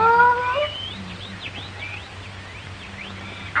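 A child's voice draws out a long rising "you". A string of quick, high bird chirps follows, lasting about two seconds.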